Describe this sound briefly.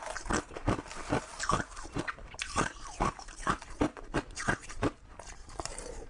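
Close-miked crunching of hard, clear ice being bitten and chewed, rapid crunches in quick succession over a low steady hum.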